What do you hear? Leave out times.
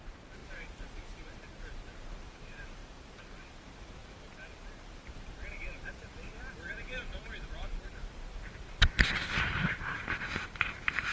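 Wind rumbling on the microphone with faint voices in the background.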